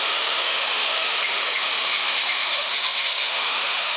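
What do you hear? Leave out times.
Altered semi truck's diesel engine running flat out under heavy load as it pulls a weight sled.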